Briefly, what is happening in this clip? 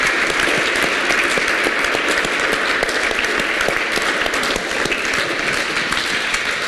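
Audience applauding.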